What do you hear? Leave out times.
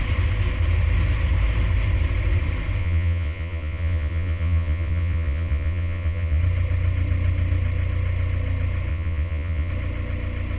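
Toyota Hilux driving on a gravel track: a steady, low, muffled rumble of engine and tyres.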